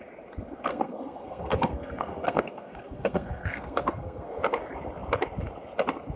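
Skateboard wheels rolling down a wet concrete path: a steady rumble with a hiss of water, broken by sharp clacks about twice a second as the wheels cross the seams between the slabs.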